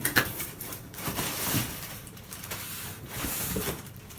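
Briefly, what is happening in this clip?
Cardboard shipping box being opened by hand.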